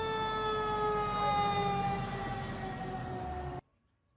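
Fire engine siren sounding one long steady tone that slowly falls in pitch, over the low rumble of the truck's engine. It cuts off suddenly near the end.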